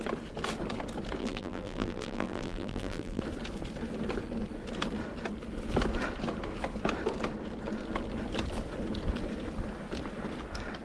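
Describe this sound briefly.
XC-trail mountain bike riding down a dry dirt trail.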